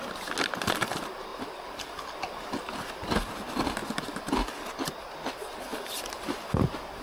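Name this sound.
snack packet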